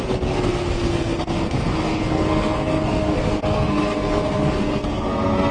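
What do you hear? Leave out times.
Ski-Doo two-stroke E-TEC snowmobile engine running under way on a trail, its pitch climbing and easing off again and again as the throttle is worked.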